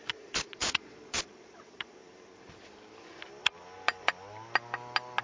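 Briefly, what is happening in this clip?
Sharp knocks of a blade or tool striking a wooden plank, irregular and scattered.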